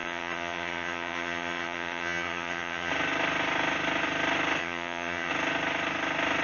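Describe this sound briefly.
Honda Wolf SF 2900DXE 2200-watt petrol generator running steadily under a heavy electrical load, drawing about 10 amps at 226 volts, near its rated output.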